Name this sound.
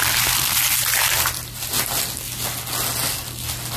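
trading cards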